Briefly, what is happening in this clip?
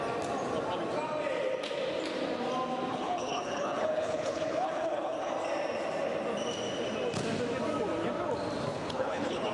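Futsal ball being kicked and bouncing on a sports-hall floor, with short high squeaks and players' shouts, all echoing in the large hall.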